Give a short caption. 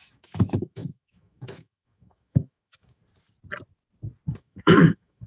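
Computer keyboard typing and mouse clicking: scattered light taps and clicks.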